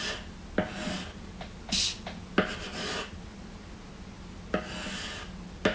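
Paint pen tip scratching across a laminate drawer front in about five short strokes, each starting with a light tap as the tip touches down. Faint.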